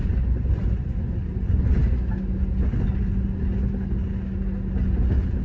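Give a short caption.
City bus driving: a steady low rumble of engine and road, with a string of sharp knocks and rattles from bumps.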